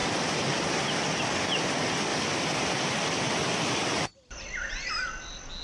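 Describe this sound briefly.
Steady rushing of flowing water, like a waterfall or stream.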